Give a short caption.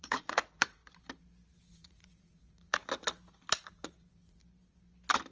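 AA batteries being pressed into the plastic battery compartment of a toy remote control.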